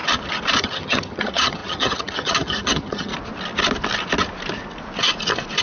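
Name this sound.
wood shaving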